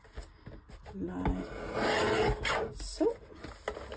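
Rasping, rubbing paper noise as pages are handled and cut, loudest about halfway through.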